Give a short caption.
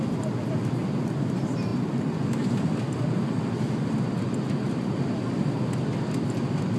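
Steady low rumble of an airliner's underwing jet engines and airflow, heard from inside the passenger cabin.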